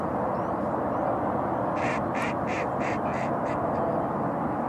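A duck quacking six times in a quick, even series, about three quacks a second, starting about two seconds in, over steady background noise.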